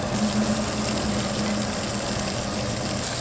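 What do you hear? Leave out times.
Steady grill and kitchen noise, a low hum under a hiss.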